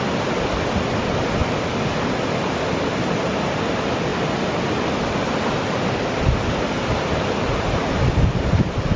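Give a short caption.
Toxaway Falls cascading down a sloping rock face into the pool below: a steady, even rush of falling water.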